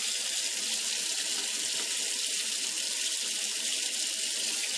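Kitchen tap running steadily into a stainless steel sink while rolled oats and raisins are rinsed in a plastic container, the water splashing and spilling out of the container into the sink. A brief knock comes near the end.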